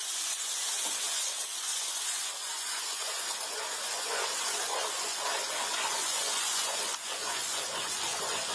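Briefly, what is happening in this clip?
Red Thai curry paste and thick coconut milk sizzling in a hot frying pan with a loud, steady hiss.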